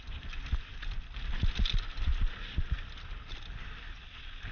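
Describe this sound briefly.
Mountain bike rolling over a dry dirt singletrack, with steady wind on the microphone and tyre noise.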